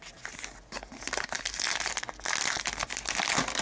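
Wrapper of a 2020 Topps Allen & Ginter baseball card pack being torn open and crinkled by hand, a run of crackling with the loudest bursts about two and a half and three and a half seconds in.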